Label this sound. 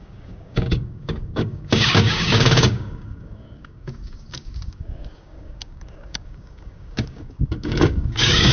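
cordless driver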